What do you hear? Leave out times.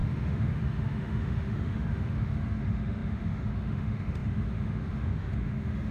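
Passenger airliner landing, heard from inside the cabin: a steady, loud low rumble of engines and airflow.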